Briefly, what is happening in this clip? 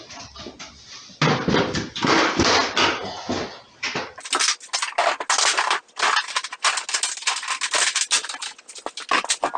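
Knocks and clatter of a plastic bucket lid and vacuum hose being handled and set in place.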